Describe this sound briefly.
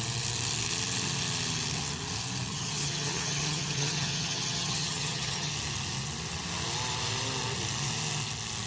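Engines of many compact demolition-derby cars running and revving at once, pitch rising and falling as they accelerate and back up, with occasional crunches as cars ram each other.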